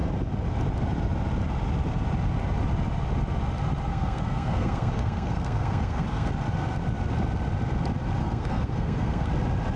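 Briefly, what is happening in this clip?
Motorcycle engine running at road speed, heard from the bike with heavy wind rush on the microphone.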